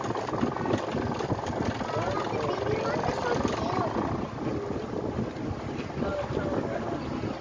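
A small boat's motor running, with wind and water noise on the microphone and voices in the background.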